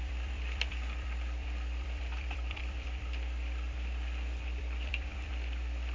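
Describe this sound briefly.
A steady low hum with faint ticking above it, from an HO scale model freight train running slowly on the layout.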